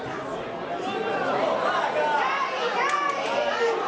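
Spectators' voices close to the microphone: overlapping chatter and calls, growing louder about a second in.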